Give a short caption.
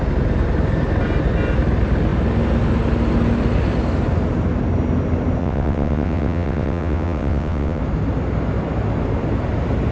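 Steady drone of a helicopter overhead, mixed with the continuous rush of freeway traffic passing below.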